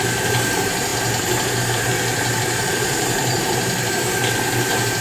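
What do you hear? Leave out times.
Motorized kinetic sculpture running: its electric motor, chain drive and spinning propeller make a steady whirring rush with a faint steady whine and a low hum, and a few light ticks.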